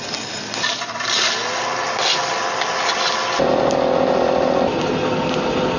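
Lumps of coal scraped and knocking together in a forge trough, with a few sharp clicks. A steady hum rises in pitch about one and a half seconds in and holds, louder in the second half, as the coal fire burns.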